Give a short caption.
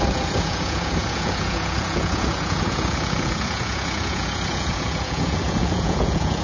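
Eicher 551 4x4 tractor's diesel engine running steadily under load as it pulls a rotary tiller through flooded paddy mud.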